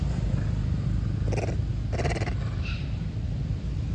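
Two short, pulsing calls from a long-tailed macaque, about one and a half seconds in and again just after two seconds, with a faint third call soon after, over a steady low rumble.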